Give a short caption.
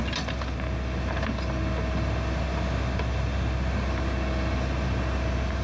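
Case 580L Turbo backhoe digging: the diesel engine runs steadily under load beneath a steady whine that wavers slightly as the boom and bucket move. Sharp clanks and scrapes of the steel bucket in the clay and spoil come now and then.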